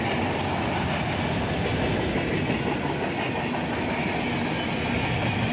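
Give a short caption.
Manifest freight train cars rolling past close by: covered hoppers, tank cars and boxcars with their steel wheels running over the rails in a steady, unbroken noise.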